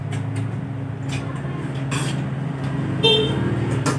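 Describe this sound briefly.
A steady low hum runs throughout, with a few light clicks of eating at a table: mussel shells and cutlery against plates.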